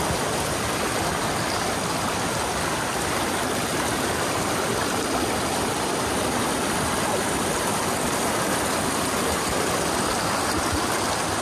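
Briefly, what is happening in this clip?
Steady rush of a mountain stream.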